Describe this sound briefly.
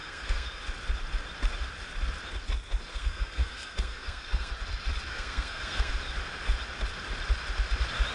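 Wind buffeting an action camera's microphone in an uneven, fluttering rumble while a windsurf board planes across choppy water, with a steady hiss of water and spray rushing past the hull.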